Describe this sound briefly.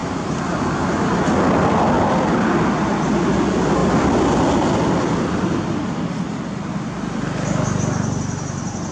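Road vehicles passing one after another, each swelling up and fading away.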